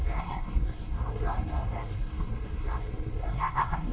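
Steady low rumble of an Amtrak train running, heard from inside the passenger car, with people talking in the background.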